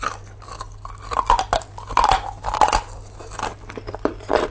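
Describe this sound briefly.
Crushed ice bitten off a hand-held packed block and chewed in the mouth: a continual run of sharp, irregular crunches.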